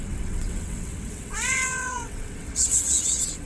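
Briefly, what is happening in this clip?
A cat meowing for food.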